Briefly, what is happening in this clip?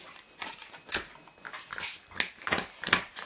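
Greyhound crunching and gnawing on a hard pig's ear.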